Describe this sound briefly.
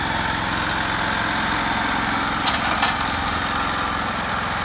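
Mitsubishi MyBoy MMR60 tiller's small engine running steadily, with a few sharp clicks over it.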